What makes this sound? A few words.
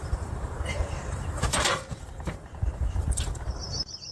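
log splitter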